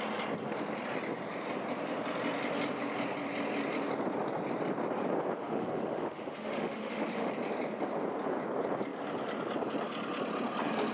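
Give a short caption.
Victorian Railways T class diesel-electric locomotive moving slowly, its diesel engine running with a steady, even drone as it comes close and passes beneath.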